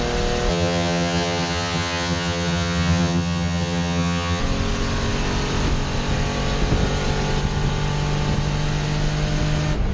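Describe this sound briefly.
Spec E30 BMW's 2.5-litre straight-six racing engine at full throttle, heard from inside the cabin. Its pitch climbs steadily in each gear.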